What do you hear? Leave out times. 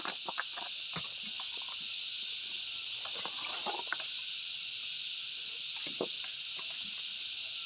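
Scattered sharp knocks and clinks of broken stone chunks and boots on loose rock rubble, at irregular intervals, over a steady high-pitched insect drone.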